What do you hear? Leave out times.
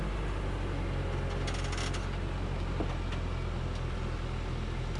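Diesel engine of a Dongfeng truck loaded with logs, labouring at low speed on a steep rocky track.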